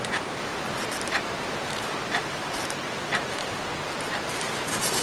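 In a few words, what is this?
clock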